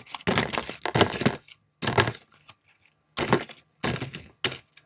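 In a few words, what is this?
plastic eggs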